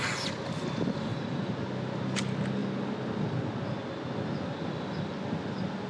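Cast with a baitcasting rod and reel: a brief whoosh at the start as the rod swings and line pays off the spool, then a single sharp click about two seconds in. A steady low rumble runs underneath.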